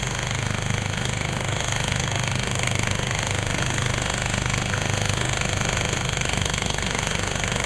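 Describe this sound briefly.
Garden tractor's engine running steadily while driving a front-mounted snowblower through snow, a steady low drone that barely changes.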